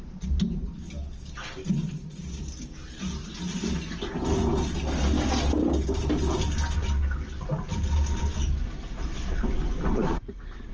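Water and air rushing and gurgling through the copper piping of a hot-water boiler system and out a purge hose as a heating zone is purged of air. The flow grows louder about halfway through and drops off sharply near the end.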